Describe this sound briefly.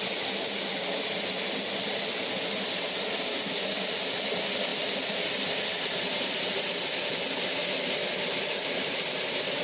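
Waterfall pouring over a rock ledge into a plunge pool.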